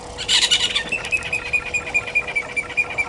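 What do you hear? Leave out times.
A bird calling.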